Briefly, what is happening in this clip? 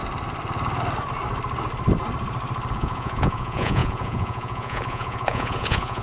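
Motorcycle engine running at low speed while the bike rolls over loose wooden bridge planks, with scattered knocks and clatter from the boards under the tyres and a few louder stretches of rumble.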